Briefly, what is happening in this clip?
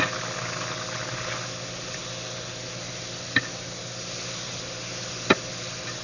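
Food sizzling in a frying pan over a steady low hum, with a handful of sharp clicks scattered through it.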